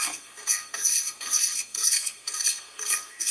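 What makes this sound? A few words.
fork stirring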